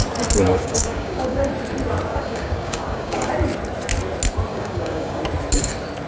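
Poker chips being handled at the table, giving scattered light clicks over a low room hush, with the sharpest click near the end.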